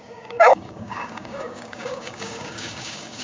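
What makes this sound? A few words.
dog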